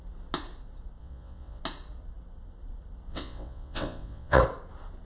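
Wire cutters snipping through the wire stems of artificial flowers: five sharp snips a second or so apart, the last one doubled and the loudest.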